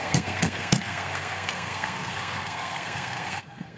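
Baseball stadium crowd noise, a steady wash of many voices, with a few sharp knocks in the first second. It cuts off abruptly shortly before the end.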